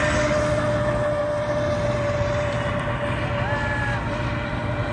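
Feilun FT012 RC boat's brushless electric motor whining at a steady pitch at speed, fading slightly as the boat runs away, over a low hiss of wind and water.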